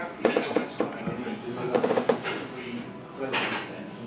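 Indistinct voices with clinks of tableware.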